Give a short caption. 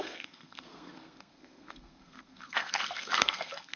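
Water sloshing and splashing close by in irregular bursts.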